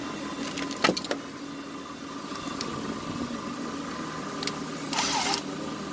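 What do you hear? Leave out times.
Scattered clicks and knocks of hands and tools working on a chainsaw on a workbench, over a steady mechanical hum.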